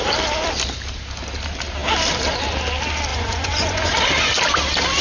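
RC crawler's Hobbywing QuicRun Fusion SE 1800kV brushless motor whining as it drives through a shallow creek, the whine rising and falling in pitch with the throttle, with water trickling and splashing around the tyres. The whine stops for about a second and a half near the start, then comes back.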